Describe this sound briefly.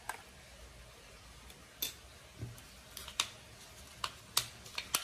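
Handling clicks and knocks from the plastic back of an IKEA DEKAD alarm clock as its battery compartment is worked and AA batteries are fitted. The clicks come at irregular intervals.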